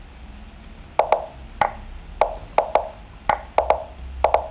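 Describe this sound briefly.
Online chess move sounds from lichess.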